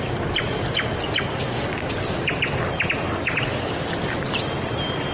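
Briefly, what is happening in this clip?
Several birds calling over steady outdoor background noise.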